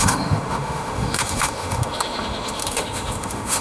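A few sharp clicks and taps from a hand working at the rusty brake disc and its sheet-metal dust shield on a car's front wheel hub. A bird chirps a short quick trill in the background about two seconds in.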